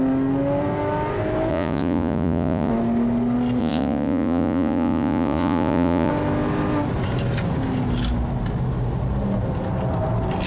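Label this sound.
car engine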